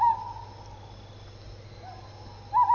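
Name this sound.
owl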